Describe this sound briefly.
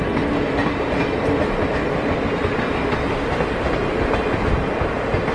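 Steam locomotive C58 363 and its train of vintage passenger coaches rolling past.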